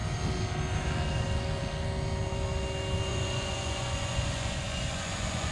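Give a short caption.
Electric T-Rex 500 RC helicopter flying overhead: a steady whine from its motor and rotors, the tone shifting as it moves through the sky.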